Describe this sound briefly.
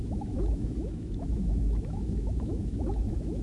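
Steady bubbling and gurgling of water, a dense stream of small pops over a deep continuous rumble.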